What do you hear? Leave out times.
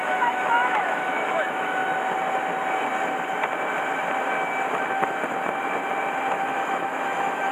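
A powerboat's engine running hard at speed, its note climbing slowly and steadily, over a loud rush of wind and water on the onboard microphone.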